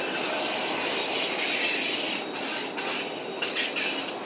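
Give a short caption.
Freight train rolling past: a steady rumble of wheels on rail.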